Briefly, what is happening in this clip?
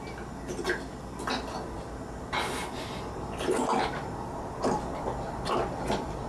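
A person chugging eggnog straight from a half-gallon jug.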